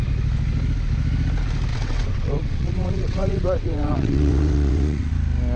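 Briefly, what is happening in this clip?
2019 Triumph Scrambler's parallel-twin engine running under way on a dirt road, its pitch rising and falling several times with throttle and gear changes, over a heavy low rumble on the microphone.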